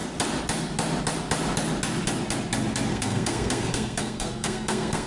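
Steel hammer rapidly tapping a tack-welded steel repair patch on a Land Cruiser 40-series body panel, about three to four even strikes a second, with a steady low hum underneath. The strikes knock down the high spots along the weld so the patch sits low.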